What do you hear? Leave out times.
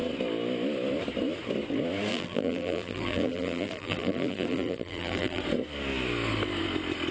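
Dirt bike engine on a steep rocky track.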